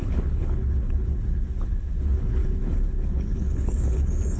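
Wind buffeting the microphone on an open boat: a steady, heavy low rumble. A faint high whistle rises near the end.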